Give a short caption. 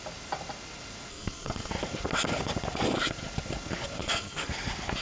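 Handling noise: irregular clicks, knocks and rustling as hands and a handheld camera move about a glass terrarium, coming in bunches.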